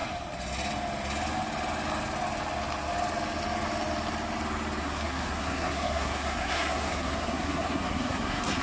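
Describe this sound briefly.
Old Opel Kadett's four-cylinder engine running as the car is driven slowly forward and up loading ramps.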